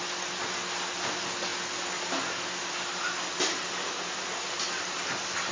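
Heavy rain falling steadily on a metal roof, a dense even hiss, with a faint steady low hum underneath and one sharp click about three seconds in.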